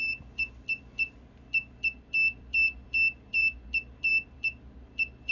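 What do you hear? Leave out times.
Buzzer driven by an Arduino Nano beeping out the Morse code for "THANKS FOR WATCHING": a steady run of short and longer high-pitched beeps, all at one pitch.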